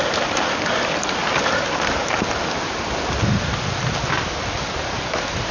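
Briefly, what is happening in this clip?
Mountain bikes being ridden and pushed up a dirt forest climb: a noisy rustle scattered with clicks and knocks from tyres, bikes and feet.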